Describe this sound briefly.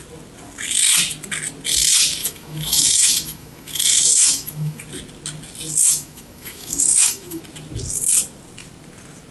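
A craft-knife blade slicing through a crumbly green block, about a dozen separate dry, crunchy cuts with short pauses between them.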